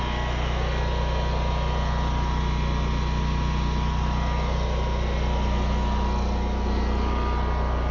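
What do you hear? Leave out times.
Westinghouse 20 kW portable generator's V-twin engine running steadily at constant speed.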